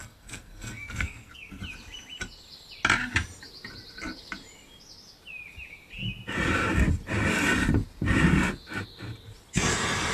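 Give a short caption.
Rusty steel stove parts handled by hand, with sharp knocks, clinks and scraping as they are turned over and set down.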